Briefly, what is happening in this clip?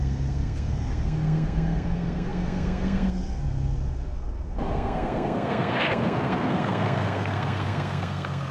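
Ford F250 Super Duty's 7.3 L Power Stroke turbo-diesel V8 accelerating hard.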